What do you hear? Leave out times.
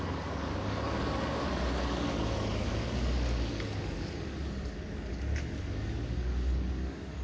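A motor vehicle running nearby.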